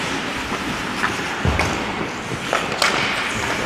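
Ice hockey rink ambience: skate blades scraping on the ice over a steady hiss, with several sharp clacks of sticks and puck, the loudest about two and a half seconds in.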